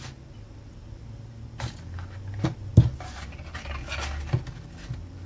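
Cardstock and paper rustling softly, with a few light taps and clicks as a folded card Christmas cracker is picked up and handled and twine is tied around it; the sharpest tap comes about two and a half seconds in.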